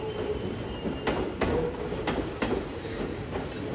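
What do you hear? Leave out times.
Tobu 10030 series electric train pulling out of a station: its wheels click over rail joints and points in an uneven series of clacks over a steady low rumble.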